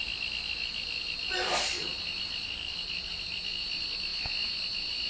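Insects trilling steadily at two high pitches without a break. A brief, louder sound cuts in about one and a half seconds in.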